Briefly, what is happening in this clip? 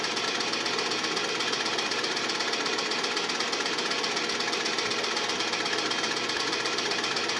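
Film projector running with a steady, fast mechanical clatter.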